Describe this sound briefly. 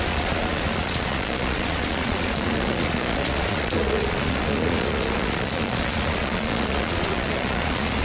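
Steady heavy rain falling on a wet concrete path and grass: an even hiss with scattered drop ticks.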